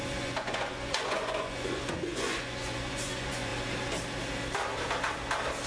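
Steady hum of commercial kitchen machinery, several even tones held throughout, with a few light knocks and clatters.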